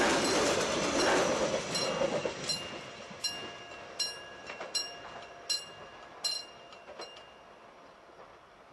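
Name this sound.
crossing bell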